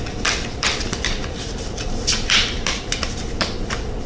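Tarot cards being shuffled by hand, the cards slapping together in a string of sharp, irregular clicks, the loudest about two and a half seconds in.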